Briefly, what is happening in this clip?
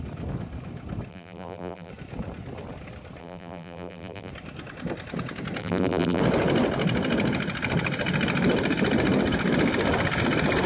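Kubota RT120 single-cylinder diesel engine on a two-wheel walk-behind tractor, chugging with a steady knocking beat as the tractor ploughs through deep paddy mud.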